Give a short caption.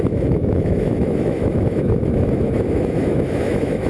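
Wind rushing over the microphone mixed with the KTM motorcycle's engine while riding at road speed.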